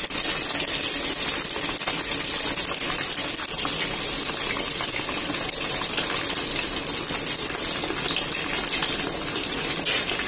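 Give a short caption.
Buns frying in hot oil in an electric pot: a steady sizzling hiss with scattered crackles, growing slowly quieter, with an occasional sharper click.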